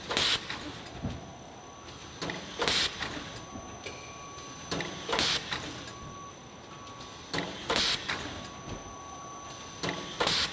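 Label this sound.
bag-making machine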